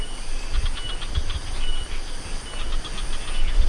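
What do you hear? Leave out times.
Insects chirping in an evenly repeating high pulse.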